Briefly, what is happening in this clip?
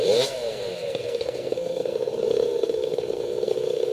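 Off-road motorcycle engines idling.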